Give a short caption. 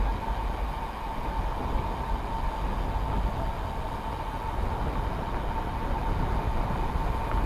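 Wind buffeting the helmet-mounted microphone and road-bike tyres rolling on asphalt during a downhill descent, with a thin steady whine running through it.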